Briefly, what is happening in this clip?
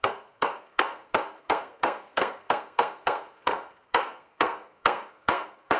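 Orange plastic mallet hammer-forming the edge flange of a 0.025-inch aluminium wing rib over a clamped form block.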